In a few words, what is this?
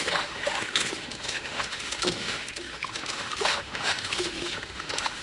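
water splashing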